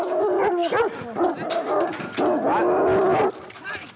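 Dog barking in several long, drawn-out, howling calls, falling quiet about three and a half seconds in.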